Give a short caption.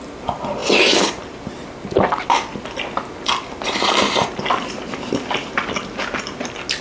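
Close-miked mouth sounds of eating rice in beef-rib soup with kimchi.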